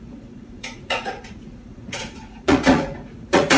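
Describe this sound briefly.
A utensil scraping and tapping inside a tin can as condensed tomato soup is scraped out into a glass coffee carafe, in scattered short clicks and scrapes.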